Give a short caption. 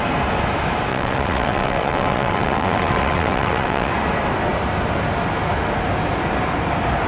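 Airbus A320 jet airliner landing.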